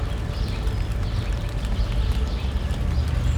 Jakobikirchstraße, Berlin, Germany - Behind the church surrounded by sirens in spattering rain
The rain spatters on thick autumn leaves where I stand and on my coat. Occasionally other leaves fall in ones and twos. There are not so many left on the trees now. A close ambulance or fire truck sounds its siren loudly to the traffic. Road works are clogging up the flow here and it has trouble getting through. The siren echos from the buildings differently as it changes position. The sound seems to encircle me but the complex acoustics and sonic channels of this area make it impossible to know where it really is.
Deutschland, 17 November 2020